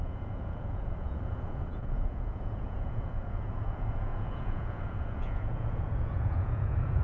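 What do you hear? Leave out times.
The Lockheed ER-2's single General Electric F118 turbofan running up.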